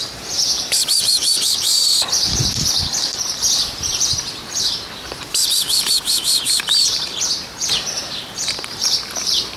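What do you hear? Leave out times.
Small birds chirping over and over.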